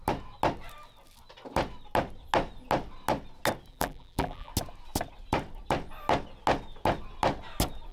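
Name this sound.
mortar and pestle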